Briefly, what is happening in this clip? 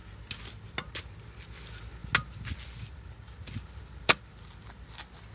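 A long-handled digging tool chopping into matted grass, roots and mud clogging a culvert mouth, with a string of irregular sharp chops.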